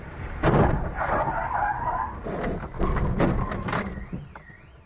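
A vehicle skidding on tarmac, with several sharp knocks of a collision during the skid. A warbling tone starts near the end.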